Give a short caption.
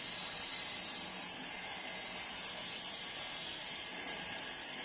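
Band saw running with its blade cutting a curve through a block of rosewood: a steady, continuous hiss.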